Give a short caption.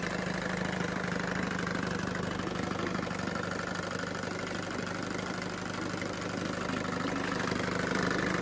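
1970 Johnson 6 hp two-stroke outboard motor running steadily in a water-filled test barrel, the water churning around its lower unit.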